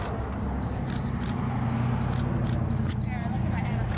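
A car passing on the highway: a steady engine and tyre hum over a noisy rush, strongest through the middle.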